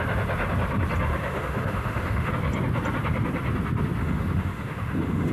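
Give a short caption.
LMS Jubilee Class three-cylinder steam locomotive 45596 Bahamas working hard up the gradient with its train.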